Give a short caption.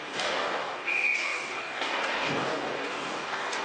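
Ice hockey practice: skates scraping on the ice.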